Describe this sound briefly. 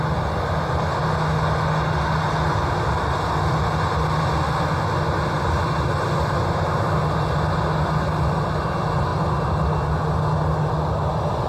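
Jet engines of an Airbus A320 at taxi power as the airliner rolls slowly along the runway: a steady rushing hum with a low, even drone underneath.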